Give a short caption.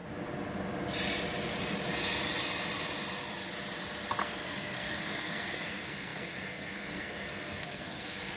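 White rice frying in melted butter in a hot stainless-steel pot, sizzling steadily as it is stirred with a slotted spoon.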